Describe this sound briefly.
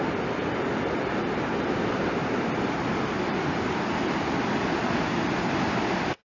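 Floodwater rushing steadily across a road. A pickup truck drives through the water.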